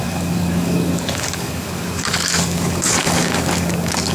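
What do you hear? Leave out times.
Handheld camera being moved about and set down in forest undergrowth: scattered snaps and crackles of twigs and leaf litter and knocks of handling against the microphone, over a faint steady low hum.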